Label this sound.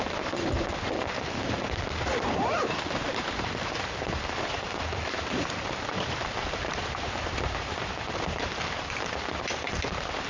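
rain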